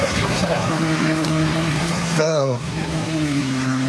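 An engine running at a steady pitch, which drops slightly about three seconds in. A man says one short word partway through.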